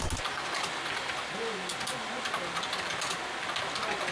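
Typing on a computer keyboard: a fast run of loud key clicks that stops sharply about half a second in, then quieter, scattered single keystrokes.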